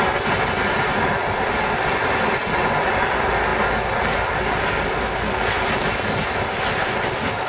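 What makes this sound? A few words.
blowtorch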